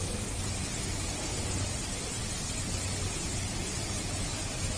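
Steady hiss with a low hum underneath, even throughout, with no distinct events.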